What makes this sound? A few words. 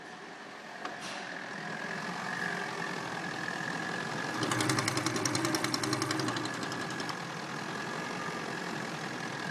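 diesel engine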